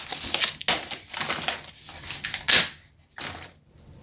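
Mango leaves being snapped and torn off a cutting's green stem by hand: a run of crackly snaps and leaf rustling, the two sharpest about a second in and just before three seconds.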